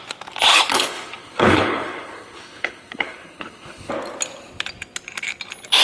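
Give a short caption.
Milwaukee Fuel cordless drill pre-drilling pilot holes for lag bolts into the wall. After scattered light clicks and knocks.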